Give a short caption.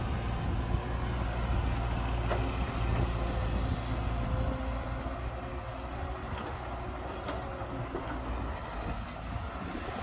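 Heavy diesel construction machinery running steadily with a deep engine rumble, broken by a few sharp knocks.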